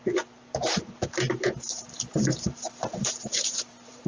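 A cardboard trading-card hobby box being unwrapped and opened by hand: a run of quick, irregular crinkling rustles and cardboard rubbing as the packaging is pulled and the lid flipped open.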